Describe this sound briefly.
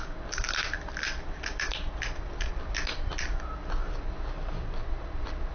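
Crisp panipuri shells crackling and cracking as they are broken open and worked with a spoon.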